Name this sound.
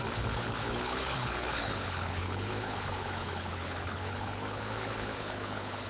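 motorcycle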